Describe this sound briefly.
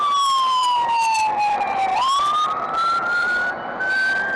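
A fire engine's siren sounds loudly in a slow wail.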